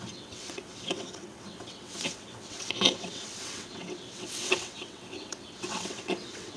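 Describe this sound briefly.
Plastic Transformers Generations Deluxe Waspinator action figure being handled and posed, its ball joints clicking and its plastic parts knocking as the limbs are moved. Scattered faint clicks at uneven intervals.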